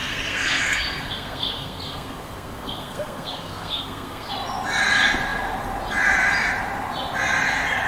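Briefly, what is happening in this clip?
City park ambience with birds chirping here and there.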